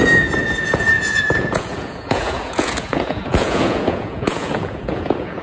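Fireworks: a whistle falling slowly in pitch that cuts off about one and a half seconds in, then a run of sharp bangs from a 25-shot 30 mm consumer fireworks cake (Lesli's Mobster), the loudest about three and a half seconds in.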